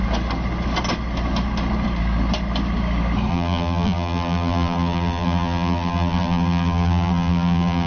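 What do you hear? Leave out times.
Diesel engines of a JCB 3DX backhoe loader and a Mahindra 575 DI tractor running steadily, with loads of soil and stones clattering into the steel tractor trolley at times.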